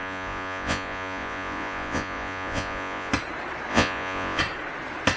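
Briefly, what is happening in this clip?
A blade chopping wood.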